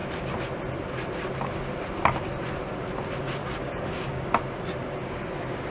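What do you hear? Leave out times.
A damp cloth rubbing and wiping wet glue off the painted wooden shell of a Slingerland Radio King snare drum, over a steady low hum. A few sharp taps of hand or cloth against the shell stand out.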